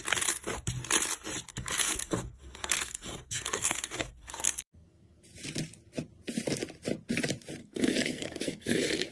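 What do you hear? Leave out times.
Hands playing with slime.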